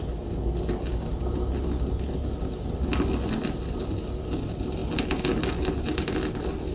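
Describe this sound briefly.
Milk being frothed in a cup with a handheld frother wand.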